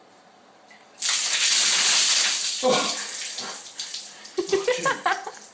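A bucket of ice water dumped over a person, a sudden loud splash and pour that starts about one and a half seconds in and tails off, followed by a man's short cries and gasps.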